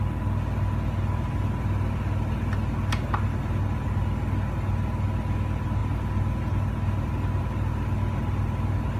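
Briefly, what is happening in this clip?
Air purifier fan running with a steady deep hum and a thin whine.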